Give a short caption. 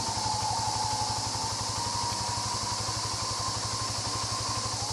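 A vehicle engine idling steadily close by, with an even rapid pulse and a wavering high whine above it.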